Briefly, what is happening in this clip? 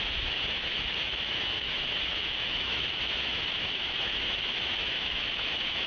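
Water pouring over a low concrete dam's spillway and falling onto the rocks below: a loud, steady rush of white water.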